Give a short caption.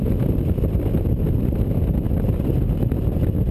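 Touring motorcycle cruising at steady highway speed: a constant low rush of wind on the microphone mixed with engine and road noise, with no change in pace.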